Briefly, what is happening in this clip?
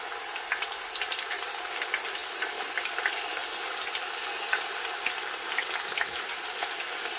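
Plantain slices deep-frying in hot oil: a faint, steady sizzle with many small crackles and pops.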